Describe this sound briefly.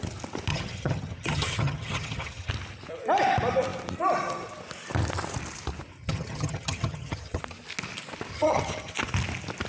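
Voices calling out, with scattered sharp thuds and slaps of a football being thrown and caught by hand and footsteps running on grass.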